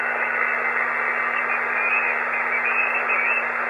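Shortwave receiver's speaker giving a steady hiss of band noise through its narrow SSB filter on the 20-metre amateur band, with no station transmitting. The hiss steps up in level just at the start, with a faint click, as the receiver's preamp is switched on.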